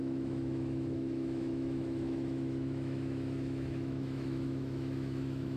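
Motorboat engine running steadily at speed, a constant drone that holds one pitch, over the rush of wind and water along the hull.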